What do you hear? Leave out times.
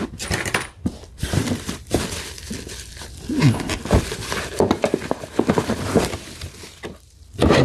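Bubble wrap and cardboard packaging crinkling and rustling as they are handled, with irregular crackles throughout and a few brief pauses.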